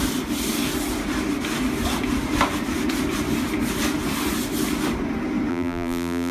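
Hand rubbing and kneading crumbly flour dough in a large metal bowl, with soft scraping and rustling over a steady low hum.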